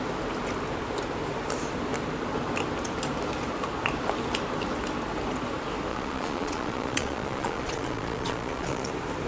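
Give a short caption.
Close-miked eating by hand: chewing with many small, scattered clicks and crunches of rice and curry, over steady background noise.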